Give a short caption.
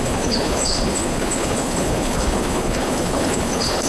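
Steady background noise.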